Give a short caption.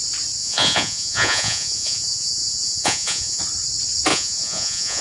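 Heavy oil palm fruit bunches thudding and knocking at irregular intervals, a dozen or so times, as they are heaved with spiked poles onto the lorry's load. Behind them runs a steady, high insect drone.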